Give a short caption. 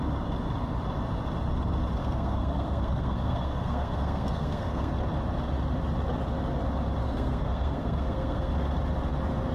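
Diesel engines of hydraulic excavators running steadily.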